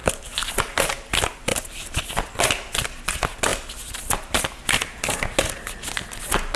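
A deck of oracle cards being shuffled and handled by hand: a quick, irregular run of soft taps and slaps as the cards strike and slide against each other.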